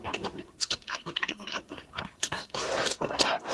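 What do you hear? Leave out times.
Close-miked mukbang eating sounds: slurping and chewing thick spicy stir-fried rice noodles, with many wet mouth clicks and several longer slurps.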